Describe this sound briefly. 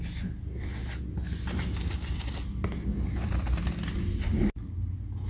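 Plastic squeegee rubbing and scraping over vinyl lettering on aluminium signs, in irregular strokes, with the sheets sliding on a cutting mat. A steady low hum runs underneath.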